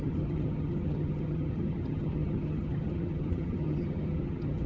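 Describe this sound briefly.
Cabin noise inside an Airbus A320 taxiing after landing: the engines at taxi power and the wheels rolling over the taxiway make a steady low rumble.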